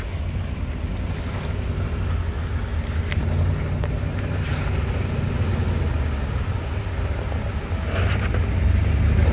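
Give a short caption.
Engine of an amphibious Humvee WaterCar running steadily as it motors in through the water and climbs out up a boat ramp, getting louder as it comes closer, with water washing off it as it leaves the water.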